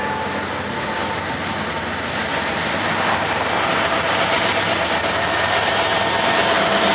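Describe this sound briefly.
Freight train's diesel locomotives passing close below.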